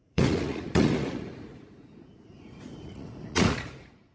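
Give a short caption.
Aerial fireworks launching from their tubes and bursting overhead.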